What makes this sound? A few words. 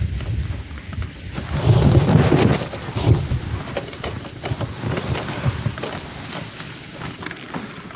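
voice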